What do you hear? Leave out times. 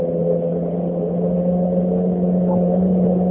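Jet ski engine running at a steady pitch, a continuous drone with no breaks.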